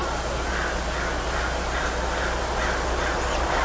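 A bird calling faintly in a run of short repeated calls, about two a second, over a steady background hum.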